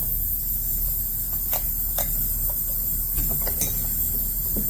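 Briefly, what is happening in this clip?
A few scattered light clicks and knocks of tools being handled at a workbench, over a steady low hum.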